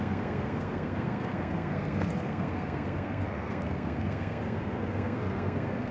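Steady outdoor background noise: an even low rumble like distant traffic or wind, with one faint tick partway through.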